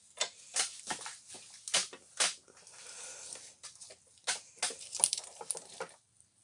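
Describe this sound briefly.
A small screwdriver handled against the steel jaws of a bench vise: irregular sharp clicks and knocks of its wooden handle and metal shaft on the vise.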